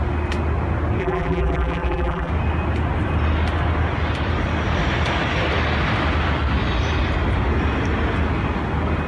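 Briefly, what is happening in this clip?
Steady city background noise.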